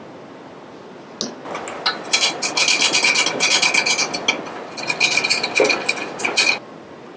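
Threaded brass rotor caps on a French horn being twisted by hand, the metal threads grating in two short bouts of fast, gritty scraping.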